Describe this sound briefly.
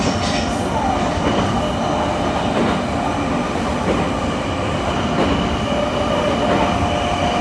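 Odakyu 3000 series electric train running at speed, heard from inside the passenger car: a steady rumble of wheels on rail, with a held whine at times and occasional rail-joint knocks.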